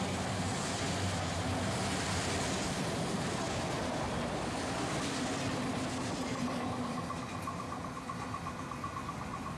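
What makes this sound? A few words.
freight train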